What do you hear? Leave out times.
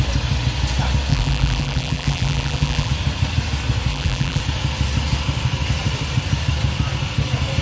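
A steady low engine rumble running without a break.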